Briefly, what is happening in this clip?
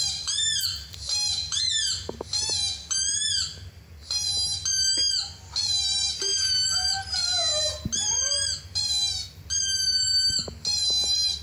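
Recorded huskies howling, played back from an online video.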